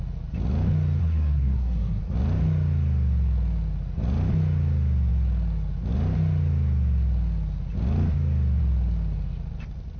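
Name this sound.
car exhaust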